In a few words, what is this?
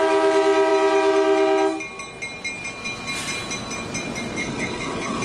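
train horn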